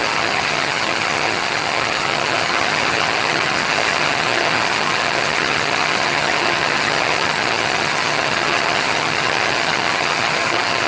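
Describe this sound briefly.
Steady rushing hiss.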